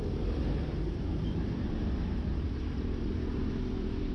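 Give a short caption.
A riverboat's engine running loud and low while the boat pulls away from the pier, with a wavering, droning pitch.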